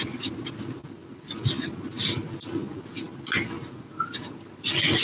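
A few faint, irregular clicks and taps of hands handling things on a kitchen countertop, with a louder rustle near the end.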